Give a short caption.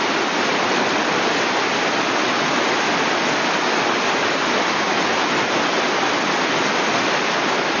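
Whitewater rapid rushing steadily, the churn of water pouring through a river hole.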